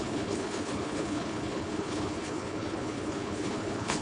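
Steady background hum with a faint low drone, and faint rustling as a plastic shopping bag is rummaged through.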